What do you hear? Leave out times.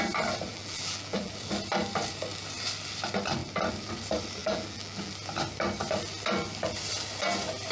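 Wooden spatula stirring and scraping a blended chili-onion paste as it fries in oil in a stainless steel pot, with irregular sharp knocks of the spatula against the pot over a steady light sizzle.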